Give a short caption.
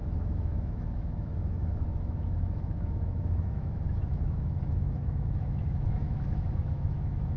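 Running sound of a KiHa 48 diesel railcar under way: a steady low diesel engine drone with wheel and track rumble.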